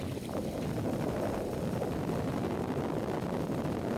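Wind buffeting the microphone as a steady low rumble, with a brief splash right at the start as a released largemouth bass hits the water and swims off.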